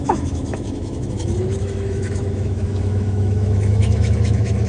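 A toothbrush scrubbing teeth in quick scratchy strokes, over a steady low hum.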